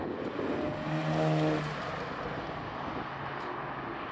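A car driving past with its engine running, one steady engine note standing out for about a second near the start.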